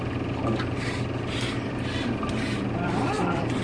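Steady low room hum with a few light clicks in the first two seconds and faint murmured voices about three seconds in.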